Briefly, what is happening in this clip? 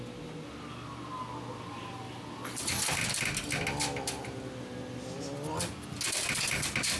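Cats yowling at each other through a screen door: several long, wavering, drawn-out howls in turn. Between them come short bursts of the screen door rattling as a cat paws at it.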